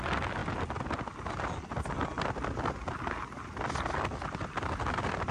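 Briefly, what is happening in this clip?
Wind buffeting the microphone on a moving motorbike: a dense, heavy rumble of noise that keeps fluttering in loudness, with no clear engine note standing out.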